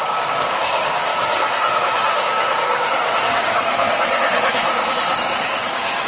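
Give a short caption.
O scale model train running along its track: a steady motor whine over the rolling noise of metal wheels on the rails, with a few faint clicks.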